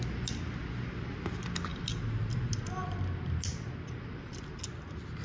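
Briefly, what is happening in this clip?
Light clicks and taps of two die-cast Tomica Premium Lamborghini Diablo SV model cars being handled: their scissor doors flipped open and the cars picked up off the mat.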